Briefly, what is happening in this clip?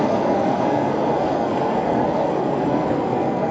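A row of gas burners in a brick furnace wall firing with a loud, steady rushing noise.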